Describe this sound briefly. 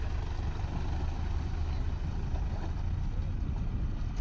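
Mahindra Arjun Novo 605 DI-i tractor's four-cylinder diesel engine running steadily as the tractor drives through flooded paddy mud.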